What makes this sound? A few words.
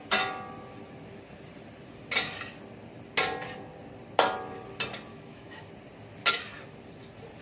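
wok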